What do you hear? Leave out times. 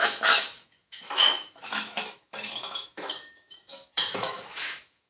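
Irregular metallic clinks and clanks of metal parts being handled around a Snapper rear-engine rider's steel fender, where a freshly pressed-in bushing is being checked for seating.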